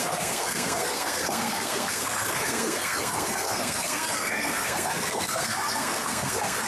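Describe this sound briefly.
Forest stream rushing and splashing over rocks in a small cascade, a steady watery hiss.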